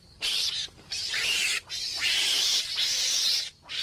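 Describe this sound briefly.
Mongoose calling.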